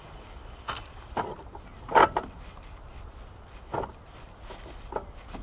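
A cast with a baitcasting rod and reel: a brief soft whoosh, then about six separate sharp clicks and knocks, the loudest about two seconds in, as the topwater lure is worked back.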